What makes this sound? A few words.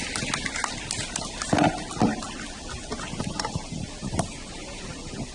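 clapping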